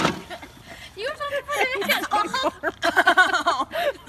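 People's voices laughing and exclaiming without clear words, with quick bursts of laughter near the end. A short noisy burst comes right at the start.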